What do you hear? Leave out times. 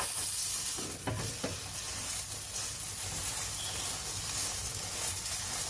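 Moong dal and oats chilla frying in desi ghee on a hot flat pan, sizzling, with scrapes and clinks of tongs and spatula as it is turned.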